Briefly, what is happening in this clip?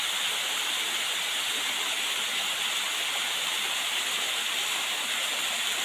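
Small waterfall of modest flow splashing down a rock face into a shallow pool: a steady, even rush of falling water.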